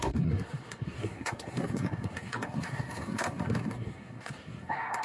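A few light clicks and scrapes from a hand-held Torx key working stiff grille bolts and plastic grille trim, with a low thump near the start.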